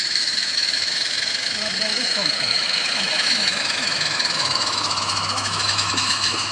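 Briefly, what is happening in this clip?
Small live-steam garden-railway locomotives running: a steady hiss of steam that swells and fades as the trains pass.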